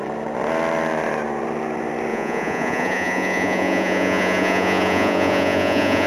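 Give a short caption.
A motor vehicle engine running, its pitch climbing and dropping away several times, as with acceleration through gear changes.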